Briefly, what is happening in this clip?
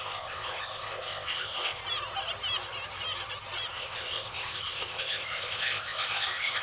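Nesting colony of black-legged kittiwakes calling.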